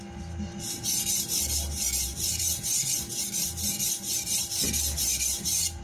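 Cleaver blade scraped back and forth across a 400-grit whetstone in quick, evenly spaced strokes, a rhythmic gritty grinding that starts about half a second in and stops shortly before the end: extra passes at the tip to raise a burr there.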